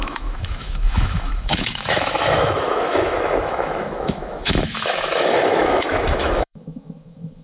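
Two shotgun shots about three seconds apart from a Benelli Super Black Eagle III semi-automatic shotgun fired at doves, over the rustle of the shooter moving.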